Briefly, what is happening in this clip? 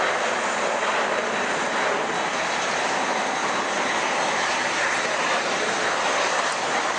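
Airbus A380's four Engine Alliance GP7200 turbofans running at low power as the airliner rolls along the ground after landing: a steady, loud rush of jet noise with a faint high whine.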